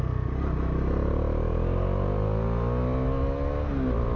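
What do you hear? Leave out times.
Bajaj Dominar motorcycle engine pulling and easing off again and again, its note climbing and falling several times.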